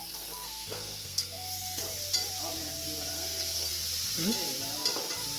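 Sliced onions sizzling steadily in oil in an aluminium kadhai, stirred with a metal spatula that clicks and scrapes against the pan a few times.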